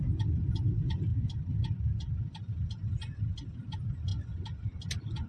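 Turn-signal indicator ticking in a truck cab, even clicks about three a second over the low rumble of the engine and road as the truck slows for a turn.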